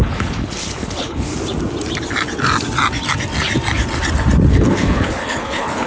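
Small dogs on a walk making brief sounds, a short cluster of them about two to two and a half seconds in. About two-thirds of the way through comes a short low rush of noise, the loudest moment.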